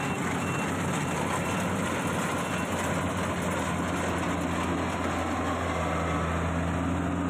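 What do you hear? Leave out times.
Yanmar YH700 rice combine harvester running while it cuts rice: the diesel engine's steady drone together with the noise of the header and threshing machinery.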